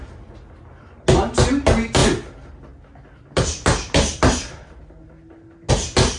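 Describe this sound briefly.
Punches landing on a doorway-mounted Quiet Punch bag in quick sets of four.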